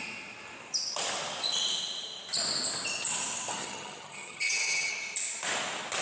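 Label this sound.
badminton racket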